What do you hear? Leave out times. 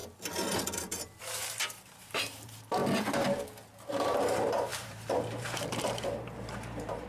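Old rusted rear muffler of a 1996 Opel Corsa B being wrenched off its oiled rubber exhaust hangers. Irregular scraping and rubbing of metal and rubber.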